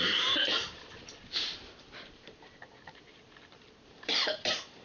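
A person coughing: a long, loud cough at the start, a smaller one about one and a half seconds in, and two quick coughs near the end.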